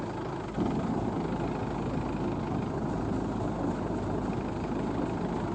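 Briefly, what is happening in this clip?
Crawler combine harvester with a 120 HP engine running, its engine and header and threshing machinery working together in a steady mechanical din with a faint whine.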